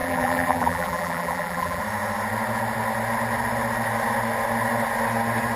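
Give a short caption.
Blade 350 QX quadcopter's brushless motors and propellers whining steadily, heard loud and close from the camera on the craft.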